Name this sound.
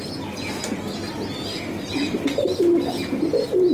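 pigeon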